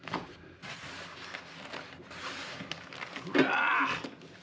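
Cardboard packing being pulled and slid off heavy flat steel panels: scraping and rustling with a few knocks, the loudest scrape and knock near the end.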